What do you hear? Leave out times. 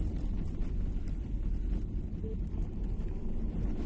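Car engine and tyres, heard from inside the cabin while driving through snow: a steady low rumble.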